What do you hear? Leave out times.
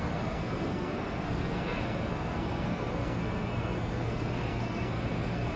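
New York City Subway E train of R160 cars pulling into an underground station: a steady rumble that grows louder as the train nears.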